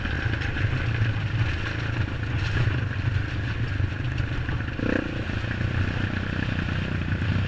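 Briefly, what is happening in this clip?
Dirt bike engine running steadily under load while riding a rough trail, with a few knocks and clatters from the bike over bumps.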